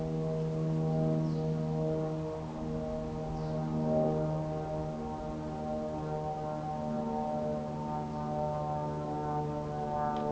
Soundscapes > Urban
2025 09 09 13h45 Quemigny D35 T junction - Zoom H2n MS150 facing SW
Subject : Ambience recording in Quemigny 21220 from the bench under the big tree on the T junction with a Zoom H2n in MS150° mode facing SW (away from the church.) Date YMD : 2025 September 09 at 13h45 Location : Quemigny 21220 Bourgogne-Franche-Comte Côte-d'Or France GPS = 47,229516 4,864703 Hardware : Zoom H2n on a magic arm, with folded socks on used as a windcover. Weather : Mostly cloudy with pockets of light, a bit of wind. Processing : Trimmed and normalised in Audacity. Notes : The bells ring on the hour, and half hour.
MS, Zoom, September, MS150, road, Quemigny, cars, village, FR-AV2, Quemigny-Poisot, rural, 2025, H2n, Bourgogne, church, 21220, Tascam, bells, France